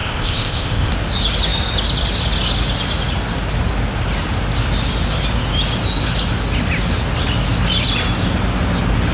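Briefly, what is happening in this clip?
Outdoor birdsong: many short, high chirps from small birds over a steady low rumble.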